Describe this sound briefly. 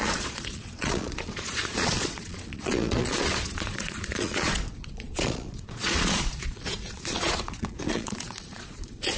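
Big soft slime being kneaded and squeezed by hand on a tabletop, giving irregular sticky pops and crackles.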